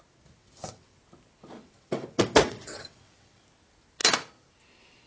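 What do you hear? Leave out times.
Sharp metal clinks and knocks as a Harley-Davidson WLA transmission case and its parts are handled and fitted together. There are scattered single knocks.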